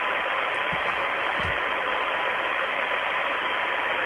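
Steady static hiss on the Soyuz spacecraft's air-to-ground audio link, muffled, with a faint steady tone.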